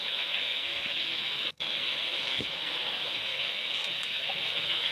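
Steady rushing hiss of wind and sea around a sailing catamaran underway, with a split-second cut-out about two seconds in.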